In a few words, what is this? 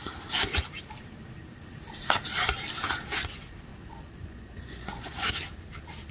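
playing cards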